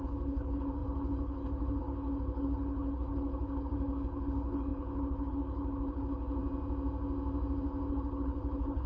Mont-Saint-Guibert, Belgique - The dump
This factory is using biogas in aim to produce energy. Gas comes from the biggest dump of Belgium. Recording of an enormous burning torch, using contact microphone.
Mont-Saint-Guibert, Belgium